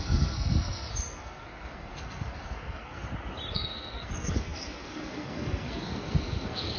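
A few short, high bird chirps scattered over outdoor background noise, with low rumbles now and then, loudest about half a second in and near the end.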